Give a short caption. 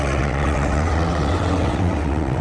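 A van drives past.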